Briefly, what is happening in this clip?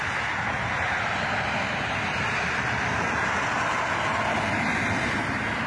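Steady highway traffic noise.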